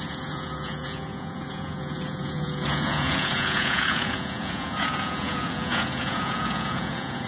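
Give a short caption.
ASV RT-135 compact track loader running hard with its forestry mulcher head spinning, grinding through brush with a few louder crunches. Its backup alarm beeps in short runs as it reverses.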